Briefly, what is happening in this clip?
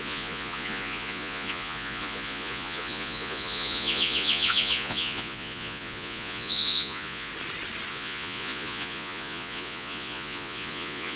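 Rain falling.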